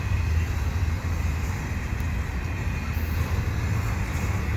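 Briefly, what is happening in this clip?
Canadian Pacific freight train of boxcars and double-stack container well cars rolling past close by. Its wheels rumble steadily on the rails, with a faint, high wheel squeal over the rumble.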